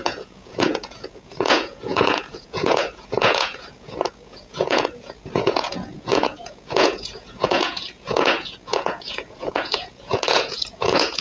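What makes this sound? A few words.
clay crumbles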